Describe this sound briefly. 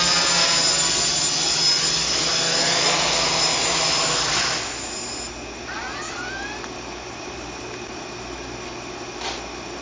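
X525 quadcopter's electric motors and propellers whirring, the pitch shifting up and down as it comes down to land.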